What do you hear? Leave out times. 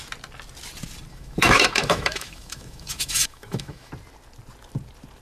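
Dishes being washed in a stainless steel sink: plates and crockery clattering and clinking in bursts.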